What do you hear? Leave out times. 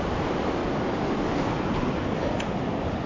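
Ocean surf washing steadily onto the beach.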